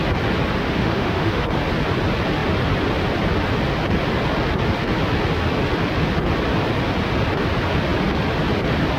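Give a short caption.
Steady rushing wind noise from airflow over a camera mounted outside on the wing of a Flight Design CTSW light-sport aircraft in flight, with no distinct engine or propeller tone standing out.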